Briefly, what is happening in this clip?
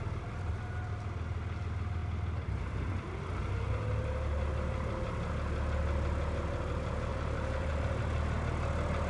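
1993 Fiat F110 DT tractor's diesel engine running steadily at low speed as the tractor drives slowly.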